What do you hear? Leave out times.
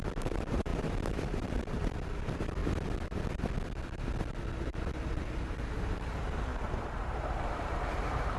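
Steady wind rush on the microphone over the 2017 Harley-Davidson Road Glide Special's Milwaukee-Eight V-twin running at freeway speed. The noise is loud and unbroken, heaviest in the low end.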